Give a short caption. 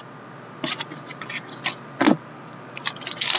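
Trading cards and cardboard being handled and set down: a few separate sharp clicks and taps.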